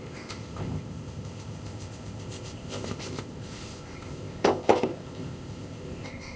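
Dry breadcrumbs shaken from a plastic tub into a glass baking dish, with a soft thump early on. Just under five seconds in, two sharp knocks about a quarter second apart come from a metal baking tray being picked up and handled. A steady low hum runs underneath.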